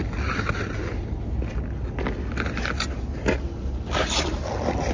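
Ice skate blades scraping and carving on rink ice, with a couple of sharp clicks around the middle and a louder, longer scrape about four seconds in.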